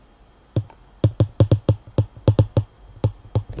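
Stylus tip clicking against a tablet's glass screen while a word is handwritten: a quick, irregular run of small clicks, about five a second, starting about a second in.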